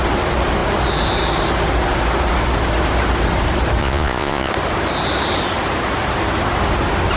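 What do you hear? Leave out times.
Treecreeper calling: high, thin downslurred notes.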